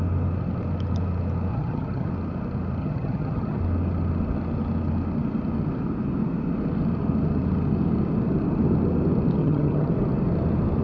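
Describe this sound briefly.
Boeing 747-8F's four GEnx turbofan engines on final approach: a steady low rumble that grows louder as the jet nears.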